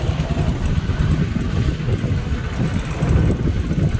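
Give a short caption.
A motorboat's engine running steadily as the boat cruises across the lake, a continuous low rumble.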